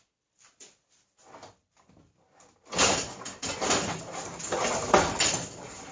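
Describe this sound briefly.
Homemade wooden rifling bench being worked by hand: the carriage is pushed along its guide, drawing the rifling cutter through a steel rifle barrel to cut a groove.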